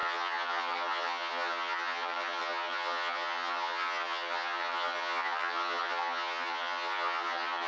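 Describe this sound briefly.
Shallow rocky stream running over stones in a small cascade: a steady, even rush of water with no change.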